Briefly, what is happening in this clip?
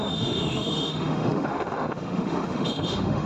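Auto-rickshaw riding through town traffic: a steady mix of engine and road noise, heard from on board.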